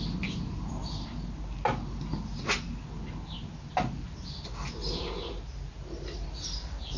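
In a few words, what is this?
canvas tapping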